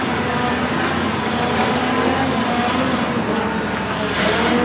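Volvo wheeled excavator's diesel engine running steadily close by, with no hammering from its breaker.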